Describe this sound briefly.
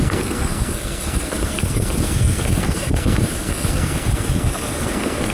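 Mountain bike being ridden down a trail: wind buffeting the microphone over a steady rumble of tyre noise, with frequent knocks and rattles from the bike over bumps.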